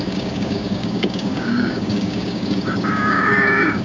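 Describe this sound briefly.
A vehicle engine idling steadily.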